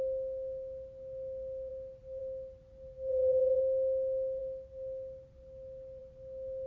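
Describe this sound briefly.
A tuning fork ringing a steady pure tone that fades away.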